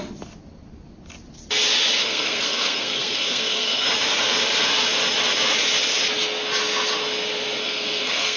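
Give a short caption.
Light clicks and taps of steel and aluminium parts being handled as a quick-change tool holder is slid onto a dovetail test piece.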